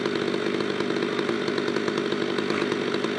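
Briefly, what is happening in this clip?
Chainsaw running continuously while cutting into the trunk of a beech tree.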